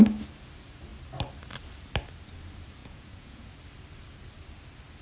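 Two sharp taps of a stylus on a tablet's glass screen, with a few fainter ticks around them, while handwriting is selected and copied in a note app. A short hum of voice comes just before the taps.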